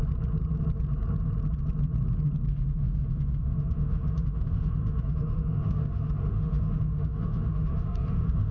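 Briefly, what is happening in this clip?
Steady, loud rumble of wind buffeting a bike-mounted camera's microphone on a road bike riding at about 35 km/h, mixed with tyre noise on wet tarmac.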